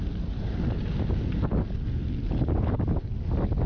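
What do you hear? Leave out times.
Wind rushing over the microphone as a cyclocross bike rides fast over rough, bumpy ground. Frequent knocks and rattles come from the bike bouncing on the terrain.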